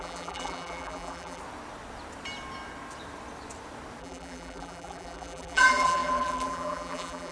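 Bell tones: faint chimes about a half and two and a half seconds in, then a loud bell strike near the end that rings and fades away over about two seconds, over a steady background hiss.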